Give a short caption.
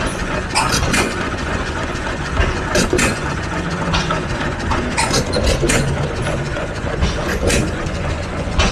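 Old single-cylinder stationary gas engine running hit-and-miss.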